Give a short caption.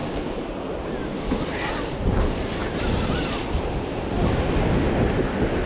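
Waves breaking in the surf and wind blowing across the microphone, a steady rushing noise.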